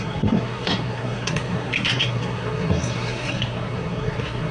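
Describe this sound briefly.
Hand-held metal lime squeezer pressing lime halves, with squishing and juice dripping into the bowl. Scattered clicks and clacks of the squeezer.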